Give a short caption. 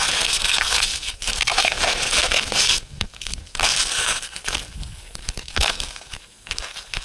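Dry grass and plant stems rustling and crackling against a phone's microphone as it swings low through tall grass while walking, with sharp clicks of handling noise.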